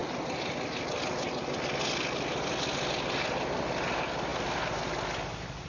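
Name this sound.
train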